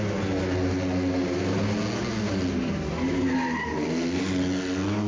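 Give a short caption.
Fiat 126p rally car's air-cooled two-cylinder engine revving hard, its pitch climbing and dropping several times through gear changes.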